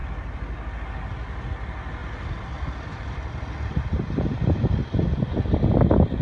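Scania P320 truck's five-cylinder diesel engine idling steadily. From about halfway, wind gusts on the microphone grow louder over it.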